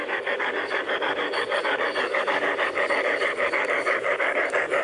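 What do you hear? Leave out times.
G-scale model trains running on garden track: small electric motors and gearing whirring.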